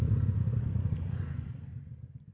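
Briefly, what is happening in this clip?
Motorcycle engine running steadily.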